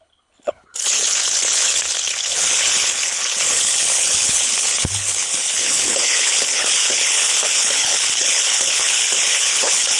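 Chopped onions sizzling in hot mustard oil in a steel kadhai, the sizzle starting suddenly after about a second of silence and running on steadily. A metal spatula stirring and scraping the pan adds scattered clicks, with one sharp knock about halfway through.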